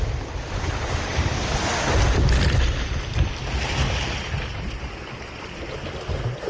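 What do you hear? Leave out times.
Water rushing and splashing around a moving kayak on a fast, shallow stretch of river, in irregular splashes over a steady wash. Low gusts of wind buffet the microphone several times.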